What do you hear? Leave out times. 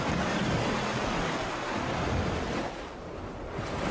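Sea waves washing in.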